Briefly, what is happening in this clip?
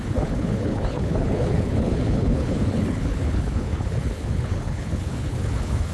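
Stormy surf breaking and washing toward the claystone rock platform, a continuous rolling wash of waves, with strong wind buffeting the microphone.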